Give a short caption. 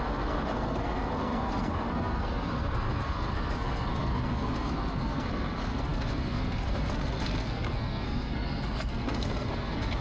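Electric mobility scooter running along a pavement.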